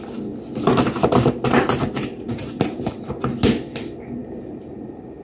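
A deck of tarot cards being shuffled by hand: a quick run of crisp card clicks and flicks, ending with a sharper slap about three and a half seconds in as a card is laid down on the wooden table.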